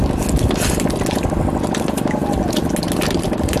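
Water lapping and dripping around a small wooden boat as a handline is hauled in by hand, with many scattered small clicks and splashes over a steady low rumble.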